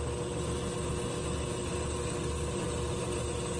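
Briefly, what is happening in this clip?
South Bend Heavy 10 metal lathe running steadily, a machine hum with several steady tones and a low, regular throb underneath, while a small shoulder is turned on a pen part.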